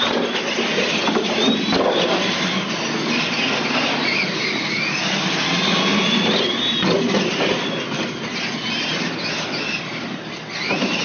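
Battery-electric R/C monster truck racing: the motor whines high, rising and falling in pitch as it accelerates and lets off, with a few sharp knocks. The whine dips about ten and a half seconds in, then climbs again.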